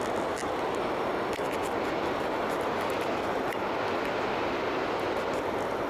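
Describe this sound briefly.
Steady rushing of a mountain river over rocks, even and unbroken, with a few light clicks on top.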